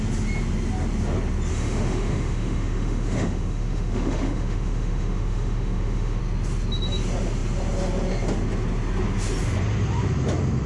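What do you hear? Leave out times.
The MWM 6.12 TCE six-cylinder turbodiesel of a VW 17.230 EOD bus, heard from inside the cabin while the bus drives along.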